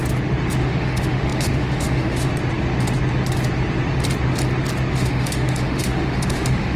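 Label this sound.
wood carving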